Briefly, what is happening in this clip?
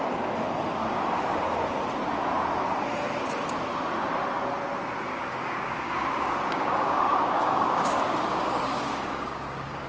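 Marinated octopus sizzling in a pan on the grill: a steady hiss that swells and eases.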